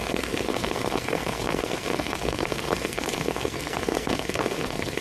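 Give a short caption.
Steady rain falling, a constant hiss made of countless individual drops striking a surface, with no change in strength.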